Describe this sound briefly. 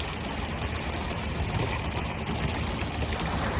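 Steady rush of water alongside a pole-and-line fishing boat, over a low steady engine hum.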